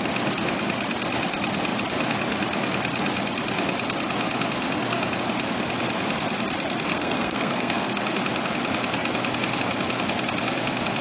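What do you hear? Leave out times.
Weeden Model 8 toy steam engine running under steam: a steady hiss.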